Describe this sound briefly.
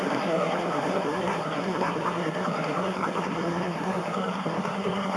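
Engine of a ride-on miniature train locomotive running at a steady hum as the train travels along the track.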